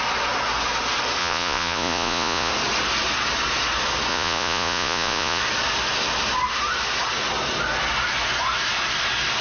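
Dog grooming dryer blowing steadily: a loud, even rush of air.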